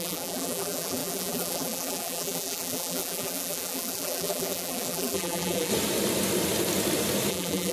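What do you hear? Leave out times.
Ground pork sizzling in a nonstick frying pan, stirred with a spatula.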